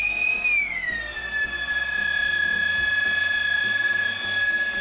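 Brushless electric motors of a Freewing B-17 RC model spinning their propellers on the bench: a loud high whine that drops in pitch about a second in, then holds steady. They run smoothly.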